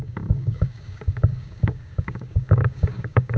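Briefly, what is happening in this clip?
Kayak hull moving through choppy sea, water slapping and splashing against it in quick irregular hits over a steady low rumble.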